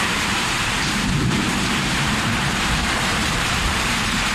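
Heavy rain pouring steadily in a thunderstorm, with a low rumble about one and a half seconds in.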